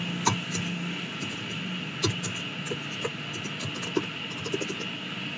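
Computer keyboard keys clicking as text is typed: irregular, sparse keystrokes, faint, over a low steady background hum.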